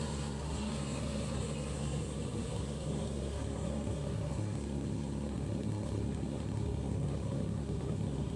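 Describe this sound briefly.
Sail F 2.5 outboard motor, a small single-cylinder four-stroke clone of the Yamaha F 2.5, running steadily at an even pitch with the boat under way.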